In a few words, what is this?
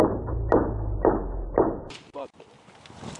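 airsoft gun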